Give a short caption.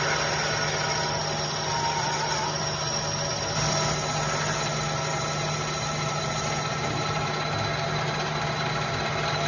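Metal lathe running steadily with a cast brake cylinder body spinning on its faceplate while a boring bar machines the bore. A constant low hum from the lathe's drive sits under an even cutting and machine noise.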